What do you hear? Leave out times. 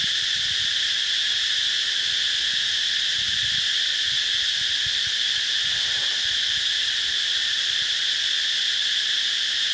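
Insect chorus droning steadily at a high pitch, unbroken and unchanging in level.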